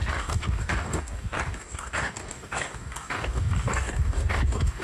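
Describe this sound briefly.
Footsteps of a person walking at a steady pace on a sandy dirt trail, with a few low rumbles between them.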